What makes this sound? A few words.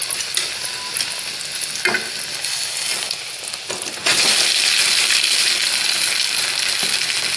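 frying food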